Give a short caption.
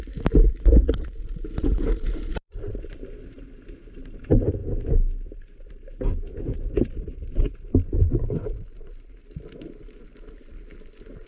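Underwater sound picked up by a camera in its housing: a muffled low rumble and gurgling of moving water, swelling louder several times, with scattered sharp clicks and crackles.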